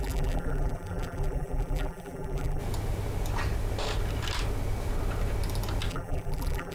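Typing on a computer keyboard: scattered, irregular keystrokes with pauses between short runs.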